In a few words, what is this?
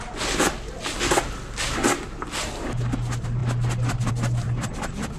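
lime spreading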